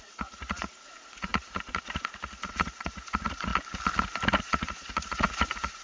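Mountain bike riding fast down a rough dirt trail: a dense, irregular run of rattles and knocks from the bike jolting over roots and bumps.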